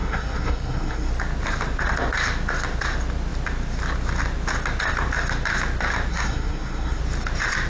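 A deck of tarot cards being shuffled by hand: a run of light card clicks and flicks, busiest around two seconds in and again around five to six seconds in.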